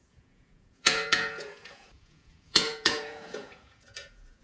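Metal-on-metal clanks as a wheel hub bearing assembly is fitted to a steering knuckle: two sharp strikes, about a second in and near the middle, each ringing briefly, then a few lighter clicks near the end.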